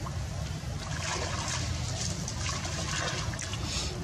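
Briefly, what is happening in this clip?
Water splashing and trickling as macaques swim.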